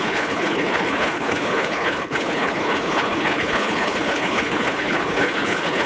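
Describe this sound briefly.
MLW FPA-4 diesel locomotive running under way, heard from its roof: a steady din of the ALCO 251 diesel engine and its fans, with the wheels rolling on the rails.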